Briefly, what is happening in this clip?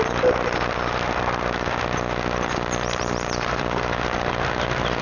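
Steady hiss with an electrical hum and crackle, typical of the audio track of an old analog camcorder; no single event stands out.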